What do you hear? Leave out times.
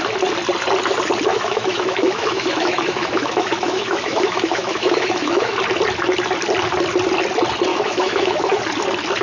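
Small pond waterfall, water falling and splashing steadily into the pond.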